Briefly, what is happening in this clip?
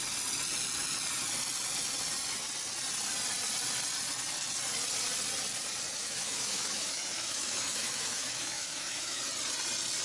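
Pressure washer spraying water, a steady hiss over the hum of its motor.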